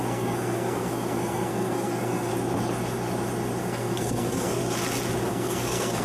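Plastic packing wrap rustling and crinkling as hands dig into a cardboard box, strongest from about four to five and a half seconds in, over a steady low hum.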